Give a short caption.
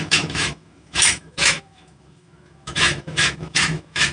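Stainless-steel murukku press being screwed together by hand, its metal threads rasping in a series of short strokes that come in several bursts.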